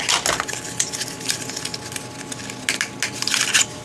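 Small cardboard lipstick boxes being handled and set down against one another: soft, irregular light taps and clicks, about a dozen across a few seconds.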